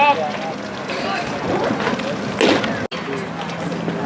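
Outdoor ballfield chatter of players and spectators, with a raised voice near the start. One sharp crack about two and a half seconds in is the loudest sound.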